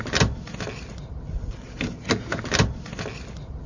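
A handful of sharp clicks and knocks as the service panel of an Onan diesel generator is worked loose and slid out of its housing at an angle.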